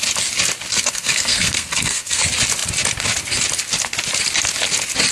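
Saddled horse trotting on a lunge line over sand: faint, soft hoofbeats with scattered clicks and rustling.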